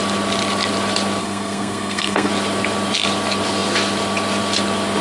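A few small clicks and light taps as gloved hands handle the parts of a fuel cell fixture, its end plate and bolts, over a faint steady hum.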